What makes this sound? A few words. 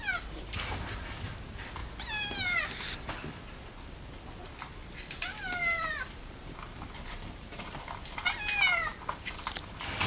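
cat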